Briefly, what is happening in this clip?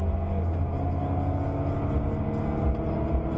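Engine of the vehicle carrying the dashcam, running steadily at road speed as it follows another car.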